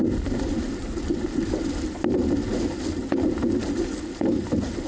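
Water rushing along the hull of an OC-6 outrigger canoe under way. Sharp knocks come roughly once a second, three of them in the second half.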